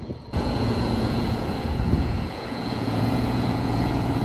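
A vehicle engine running steadily with a low hum, starting suddenly about half a second in.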